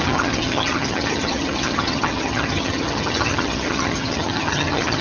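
Steady trickle and drip of aquarium water, with a low steady hum underneath and a few faint ticks.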